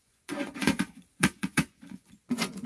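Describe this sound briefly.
Thin titanium panels of a Pomoly folding wood stove clinking and clacking as the stove is unfolded and put together by hand, with a run of sharp metallic clicks and knocks.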